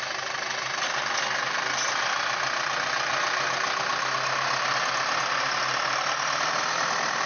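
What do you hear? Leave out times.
John Deere tractor's diesel engine running steadily under load as it pulls a two-shank ripper through the soil, with a few sharp clicks along the way.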